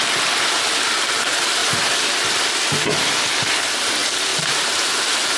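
Bora (long beans), sliced potato and tomato sizzling steadily in a frying pan as a spatula turns them, with a few short scrapes and taps of the spatula on the pan, the sharpest about three seconds in.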